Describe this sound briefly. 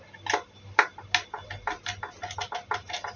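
Irregular small clicks and taps of a screwdriver turning the terminal screws in the plastic housing of a Blagdon PowerSafe 5 pond electrics box.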